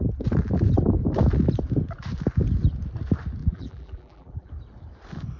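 Footsteps crunching on gravel and dirt, a run of irregular steps that dies down about three and a half seconds in.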